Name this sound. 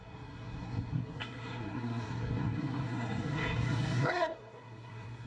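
diesel train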